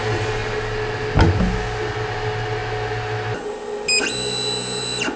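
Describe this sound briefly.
Creality Sermoon D1 enclosed 3D printer running mid-print with its fans at full speed, a steady hum with steady tones. Its enclosure door is handled.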